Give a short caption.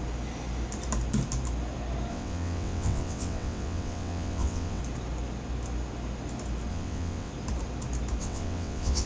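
Computer keyboard being typed on in short bursts of key clicks.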